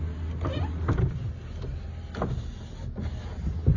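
2008 Ford F-150's power window motor running as a door window goes up and down, over a steady low hum.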